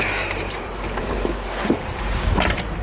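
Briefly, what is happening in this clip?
Scattered clicks, knocks and rattles of handling as a car's driver door is opened and someone climbs into the seat, over a steady outdoor background hiss.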